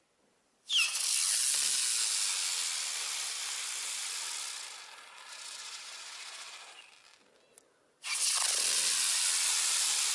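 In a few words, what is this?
firework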